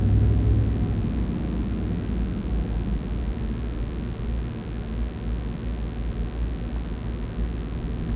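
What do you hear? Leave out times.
Wind buffeting an outdoor camera microphone.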